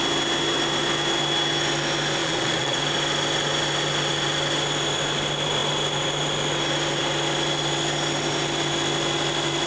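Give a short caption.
Mazak CNC turning lathe running a roughing pass with a 55-degree diamond insert: a steady machine hum with a high, steady whine over the even hiss of the spindle and coolant.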